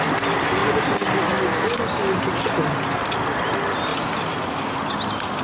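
Single horse trotting on grass in harness, pulling a four-wheeled carriage: soft hoofbeats and sharp clicks and knocks about every three-quarters of a second, thinning out over the second half as the turnout moves away.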